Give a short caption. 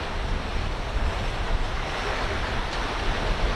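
Steady rush of churning water and wind: inlet waves and the wash of a passing center-console boat's wake.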